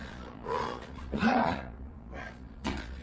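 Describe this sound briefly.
A man breathing hard and winded between burpees: several loud, ragged exhales and gasps.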